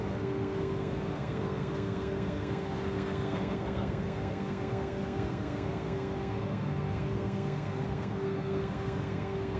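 Flax and jute fiber cleaning and recycling machine running steadily: a continuous machine noise with a steady hum of a few held tones.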